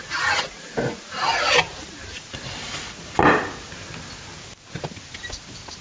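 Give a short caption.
Small hand plane taking three short shaving strokes off a wooden edge, trimming about half a millimetre to bring it square.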